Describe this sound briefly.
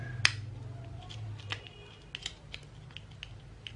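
Small plastic clicks, scrapes and snaps from a wired computer mouse being taken apart with a screwdriver and a flat prying tool, with several sharper snaps.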